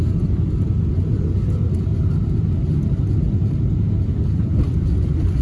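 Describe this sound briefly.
Airliner's landing roll heard from inside the cabin: a loud, steady low rumble of the jet engines and the wheels on the runway, with the spoilers raised.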